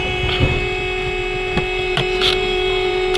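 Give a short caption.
Car crash on a snowy road.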